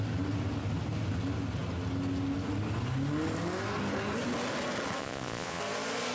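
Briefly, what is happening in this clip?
Two drag cars' engines, a classic Ford Mustang and a Ford Thunderbird, running loudly at the starting line.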